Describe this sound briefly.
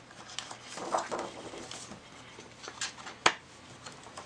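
Thin plastic screen-protector film being handled and its backing worked loose.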